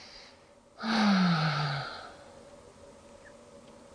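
A woman's audible sigh: a soft breath in, then about a second in a voiced breath out that falls in pitch and lasts about a second, released while holding a seated pigeon hip stretch.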